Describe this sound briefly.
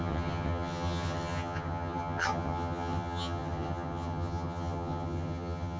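Sharp clicks of a spark plug and its rubber plug cap being handled on a motorcycle's finned cylinder head.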